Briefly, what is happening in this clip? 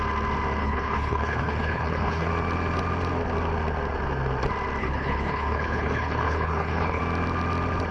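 Small open-wheel dirt-oval race car's engine running at speed, heard from on board.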